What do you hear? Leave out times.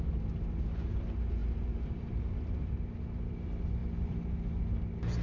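A van's engine drones steadily as it drives, heard from inside the cab over tyre and road rumble.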